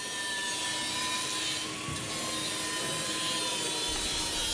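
Steady hiss of workshop machinery running, with a high, slightly wavering whine through it, fading in at the start.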